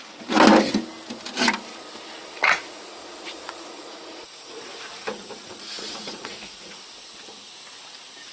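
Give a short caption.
Irregular sharp metallic clinks and knocks of hand tools at construction work, some ringing briefly.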